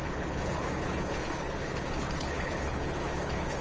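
Steady drone of a semi truck's diesel engine and road noise, heard inside the cab while cruising at highway speed.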